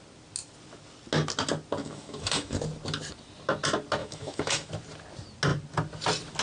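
Irregular small clicks and taps of a screwdriver working screws out of a CD player's plastic loading mechanism, with light knocks from handling the parts.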